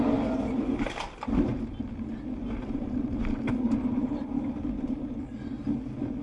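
Steady drone of a car driving, heard from inside the cabin, with a few short knocks about half a second in and again a few seconds later.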